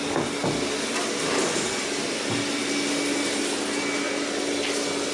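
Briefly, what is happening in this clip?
Roborock S6 MaxV robot vacuum running, its suction fan a steady whir with a steady hum.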